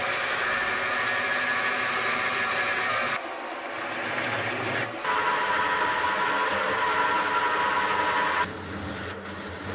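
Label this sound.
milling machine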